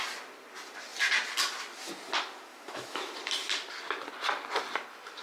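Irregular clicks, taps and rustles of small objects being handled, two or three short strokes a second with no steady rhythm.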